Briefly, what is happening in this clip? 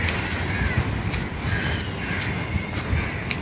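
LHB passenger coaches rolling past with a low rumble and scattered clicks from the wheels on the track.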